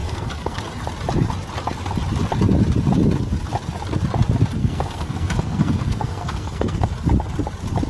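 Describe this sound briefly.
Hooves of a pair of carriage horses clip-clopping steadily on the road as they pull an open carriage along.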